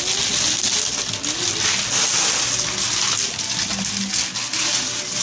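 Clear plastic packaging bag crinkling and rustling steadily as hands pull it off a new printer, stopping abruptly at the end.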